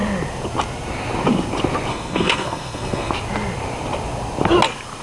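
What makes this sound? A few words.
stick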